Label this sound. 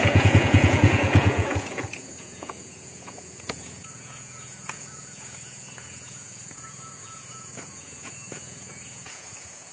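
rooster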